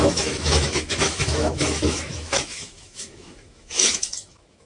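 Scratchy rubbing and crinkling from a cat grabbing at a small drink carton and biting its plastic straw. The noise is dense for the first two and a half seconds, with one short louder scrape about four seconds in.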